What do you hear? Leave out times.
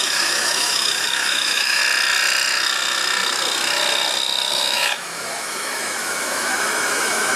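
Pégas scroll saw running, its reciprocating blade cutting through a thick wooden block.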